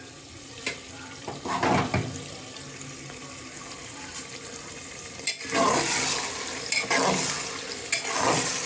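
Sliced onions frying in oil in an aluminium pressure cooker and being stirred with a spatula: a sizzling hiss with swishing scrapes, a couple about one and a half seconds in, then roughly one a second from about five and a half seconds in.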